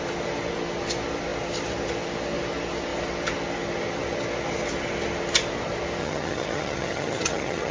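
Small sharp clicks of a Sig Sauer P320's fire control unit and polymer grip module being handled, a handful of them a second or two apart, over a steady background hum.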